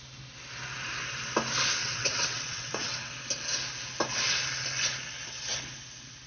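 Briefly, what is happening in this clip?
Shrimp sizzling as they fry in oil in a metal kadai, stirred with a metal spatula that scrapes and clicks against the pan at irregular moments.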